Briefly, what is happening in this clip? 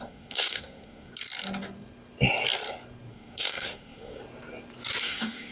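A ratcheting hand tool worked in short strokes.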